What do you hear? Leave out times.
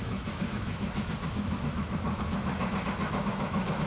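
DB class 23 steam locomotive approaching and passing close by, getting steadily louder.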